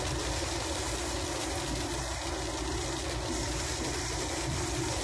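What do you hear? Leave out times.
Steady engine and road noise heard from inside a car driving on a wet road in the rain.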